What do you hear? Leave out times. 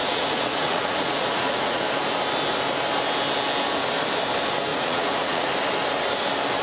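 Bixler 3 RC plane's brushless electric motor and pusher propeller running steadily in flight, heard through the onboard camera together with a heavy, even rush of air noise.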